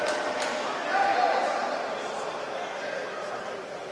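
Indoor sports-hall crowd noise: a murmur of distant voices and shouts with a few sharp knocks in the first second, fading gradually.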